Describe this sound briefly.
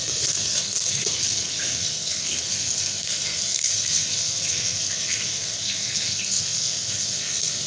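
Kitchen knife cutting a white onion held in the hand: light clicks and scrapes over a steady hiss.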